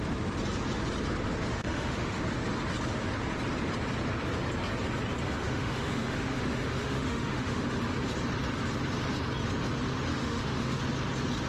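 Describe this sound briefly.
A 1 m asphalt cold milling machine working: its diesel engine runs under load and the cutting drum grinds off the road surface. The result is a loud, unbroken grinding and clattering noise.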